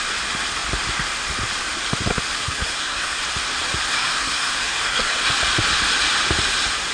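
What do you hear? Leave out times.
Sea water lapping at water level, with irregular small splashes and knocks over a steady hiss of wash and wind.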